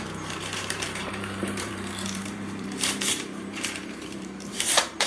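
Glossy paper rustling as it is folded and creased by hand, with a few short, crisp swishes about two and a half seconds in and again near the end, over a steady low hum.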